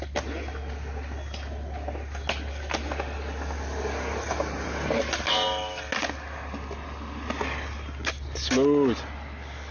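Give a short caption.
Skateboard wheels rolling on concrete.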